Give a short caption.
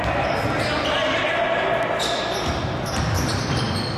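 Basketball bouncing on a hardwood gym floor, mixed with players' shouts and spectator voices, echoing in a large gym.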